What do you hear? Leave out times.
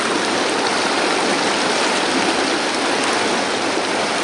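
Mountain river rushing over rocks and small rapids: a steady, even rush of water.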